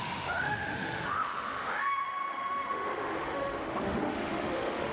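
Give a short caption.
Kendo fighters' kiai: long, held shouts, several overlapping, mixed with sharp cracks of bamboo shinai strikes and foot stamps on the wooden floor.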